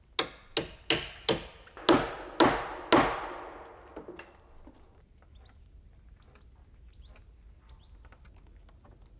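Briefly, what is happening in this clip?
Hammer blows on the wooden rafters of a roof frame.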